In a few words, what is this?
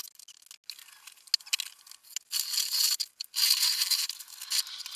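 mixing stirring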